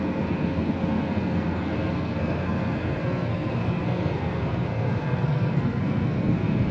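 Steady drone of a John Deere 8R 370 tractor's diesel engine and drivetrain, heard from inside the cab while driving. The sound drops out briefly near the end.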